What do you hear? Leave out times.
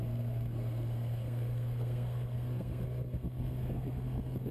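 A race car's six-cylinder engine, heard up close, running hard at steady high revs under a rough rumble of noise.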